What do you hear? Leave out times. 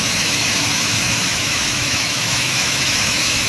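Steady hissing noise.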